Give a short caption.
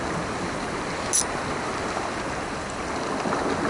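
Steady wash of sea water at the shore.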